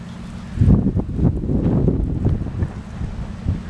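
Wind buffeting the microphone in irregular low rumbling gusts, starting about a second in.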